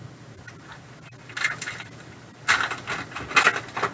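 A foil trading-card pack wrapper crinkling as it is torn open by hand, in a short burst about one and a half seconds in, then a longer, louder run of crinkling near the end.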